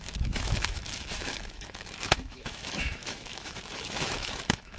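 Crinkling and rustling of the oil-filter kit's paper and packaging being handled close to the microphone, with a few sharp clicks.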